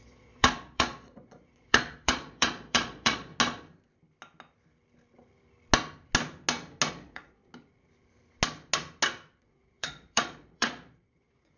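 Hammer blows ringing on steel: a hammer drives a small wedge into a control arm bushing's outer shell, with the arm held in a bench vise, to collapse the shell so it can be driven out. The blows come in quick runs of two to seven strikes, about three a second, with short pauses between the runs.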